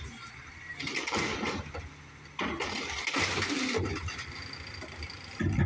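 Natural-gas side-loading garbage truck running while its automated arm dumps a wheeled trash cart: the engine hums steadily under rattling surges as the cart is shaken out over the hopper, and a heavy knock comes near the end as the arm sets the cart back down.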